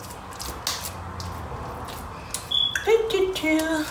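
Soft, wet handling of a haddock patty mixture being shaped by hand, with one sharp click about a second in. About three seconds in a person starts humming a few notes.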